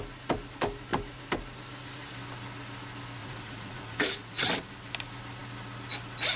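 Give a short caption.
A Ridgid cordless driver runs in two pairs of short bursts, driving screws into a truck's door sill trim plate. Before that come several sharp clicks, and a steady low hum runs underneath.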